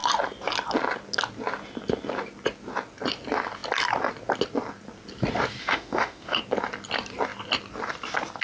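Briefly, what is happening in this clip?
Close-miked chewing and lip-smacking of a man eating paratha and curry with his fingers.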